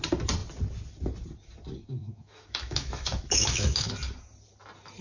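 An American bully puppy playing about on a rug and laminate floor among its toys: a run of light irregular clicks and knocks, with a brief louder rattling burst about three seconds in.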